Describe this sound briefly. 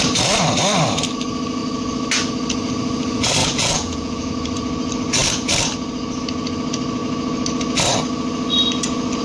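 Impact wrench firing in short bursts, about fifteen of them at irregular intervals, loosening the clutch-side bolts on a Honda Wave S110 engine. A steady motor hum runs underneath.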